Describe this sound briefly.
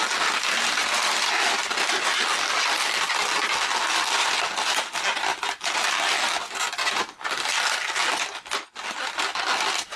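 Inflated 260 latex modelling balloons rubbing against each other and against the hands as they are twisted and wrapped together: a steady crinkly rubbing broken by many short sharp clicks.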